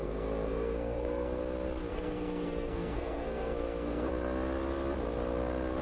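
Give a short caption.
Yamaha MT-10's crossplane inline-four with an Akrapovic exhaust under full-throttle acceleration. The engine note climbs steadily through each gear.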